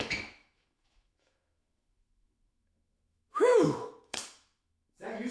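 A brief knocking noise, then silence. A man's startled yelp rises and falls in pitch, followed at once by a sharp slap as he claps his hands over his mouth, then a muffled voiced sound through his hands.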